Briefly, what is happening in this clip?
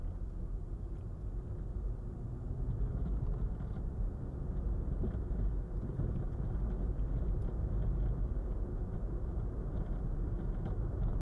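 Road noise of a car being driven, heard from inside the cabin: a steady low rumble of tyres and engine. Several short knocks stand out.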